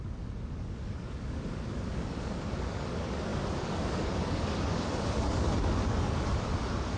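A steady rushing noise with a low rumble, fading in from silence and slowly growing louder.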